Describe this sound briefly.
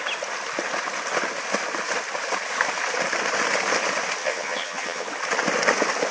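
Spawning carp thrashing and splashing at the surface of shallow water: a steady wash of water noise broken by several sudden, louder splashes.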